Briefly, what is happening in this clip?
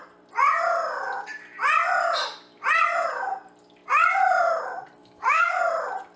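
Female Bengal cat meowing loudly again and again.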